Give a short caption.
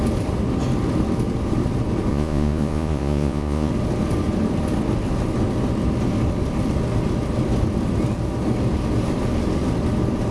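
SeaBus passenger ferry's engines running steadily at cruising speed, heard from on board: a constant low drone with several steady humming tones over it.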